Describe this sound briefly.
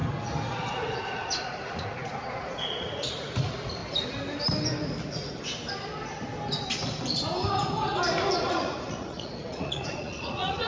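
Volleyball rally in a reverberant sports hall: the ball struck with sharp hits at irregular moments.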